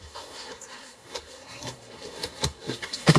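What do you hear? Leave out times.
Scissors slitting the packing tape on a cardboard box, with scraping and small clicks.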